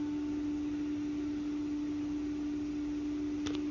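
Z-axis stepper motor of a Phrozen Sonic Mini 4K resin printer humming with a steady single pitch as it turns the lead screw to raise the build platform. The motor is the upgrade kit's stronger stepper, fitted with a vibration damper to soften its hum. A short click near the end.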